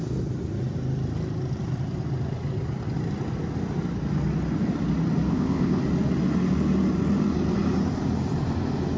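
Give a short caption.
A pack of quarter midget race cars with Briggs & Stratton Animal single-cylinder four-stroke engines running together on a dirt oval, loud and steady, their engine notes overlapping as the cars circle.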